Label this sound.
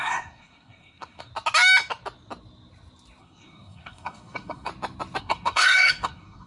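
junglefowl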